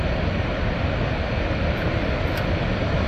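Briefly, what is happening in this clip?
Steady rushing roar of Niagara Falls' falling water, mixed with wind on the microphone.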